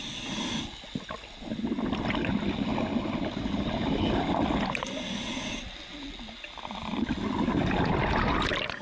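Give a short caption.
Scuba diver breathing underwater through a regulator.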